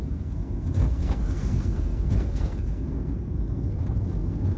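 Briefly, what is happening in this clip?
Steady low rumble of a car driving on a rough road, heard from inside the cabin, with a few brief thumps from the road surface.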